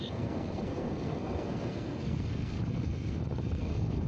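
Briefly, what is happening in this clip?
Wind rushing over the microphone of a moving motorbike, with the bike's engine running under load as it climbs a hill road.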